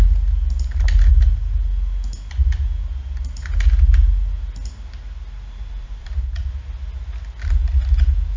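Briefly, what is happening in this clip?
Scattered computer keyboard key presses and mouse clicks, a few short clicks at a time with gaps between, over a low rumble that swells and fades.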